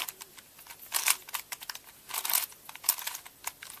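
Layers of a Crazy 3x3x3 Plus Venus puzzle cube being turned by hand: a string of short, irregular plastic clicks and rasps, one per turn, as a sune with middle-slice turns is carried out.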